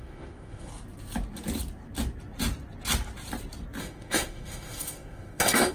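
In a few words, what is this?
knife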